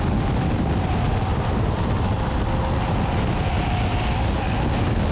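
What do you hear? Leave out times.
McLaren 720S twin-turbo V8 driven hard at speed, heard through heavy wind and road noise on a camera mounted outside the car.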